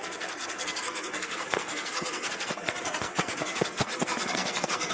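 High-speed 3D printer printing PLA at up to 1000 mm/s with 40,000 mm/s² acceleration: its stepper motors and toolhead make a dense, rapid, stuttering buzz of short chirps and knocks as the head whips back and forth, busiest and loudest in the middle.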